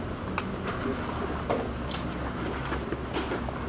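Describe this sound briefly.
Riot-gear arm guard being pulled on and strapped: scattered short clicks of straps and clips and rustling of the padded armour, over a steady low room hum.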